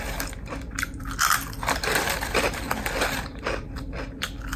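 Close-up crunchy chewing and biting of a bagged snack, a series of uneven crunches with the loudest about one and a half seconds in.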